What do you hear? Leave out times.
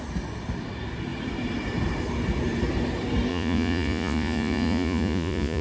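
Class 390 Pendolino electric train running along the platform: a steady rumble of wheels on the track with faint, steady high tones above it.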